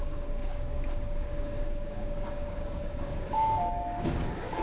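MTR Tung Chung Line K-train stopping at a platform: a steady whine and rumble. About three and a half seconds in, the door chime sounds, a high note falling to a lower one, played twice. A thud and rush between the chimes, as the doors slide open.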